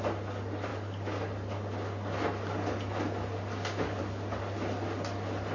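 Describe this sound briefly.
Electrolux EWF 16589 W front-loading washing machine in the wash phase of a 60 °C cotton programme: the drum turning and wet laundry sloshing and splashing, with scattered light knocks over a steady low hum.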